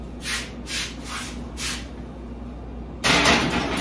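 A few soft scuffs, then about three seconds in a louder scraping rush as the oven door of a gas range is opened and a glass baking dish is slid inside.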